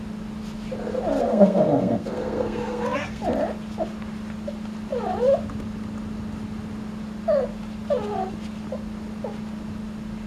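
Domestic cats yowling during and just after mating: a loud drawn-out yowl that falls in pitch about a second in, then a string of short, bent cries every second or two.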